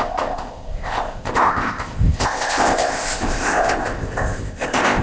Sound effects > Objects / House appliances
Junkyard Foley and FX Percs (Metal, Clanks, Scrapes, Bangs, Scrap, and Machines) 199
Ambience, Clank, Environment, Junkyard, Machine, Perc, Percussion, rubbish, scrape, Smash, trash, waste